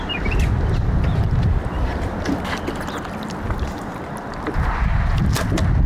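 Skateboard rolling, its wheels giving a continuous low rumble with a few sharp clicks from bumps in the ground.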